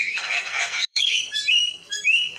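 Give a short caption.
Caged Javan myna (jalak kebo) chattering.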